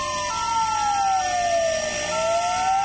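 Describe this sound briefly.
Airport fire truck siren wailing.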